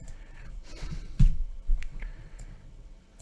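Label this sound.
computer mouse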